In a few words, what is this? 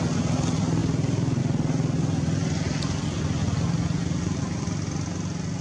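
engine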